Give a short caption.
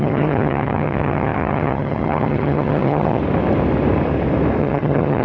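Steady wind rushing over the microphone of a moving Vespa scooter, with the scooter's running and road noise beneath it.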